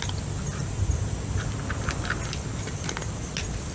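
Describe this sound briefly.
A cat chewing dry kibble.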